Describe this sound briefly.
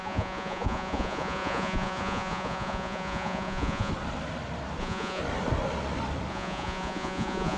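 Beechcraft 1900 twin turboprop taxiing, its two Pratt & Whitney PT6A engines and propellers running at low power with a steady drone and hiss.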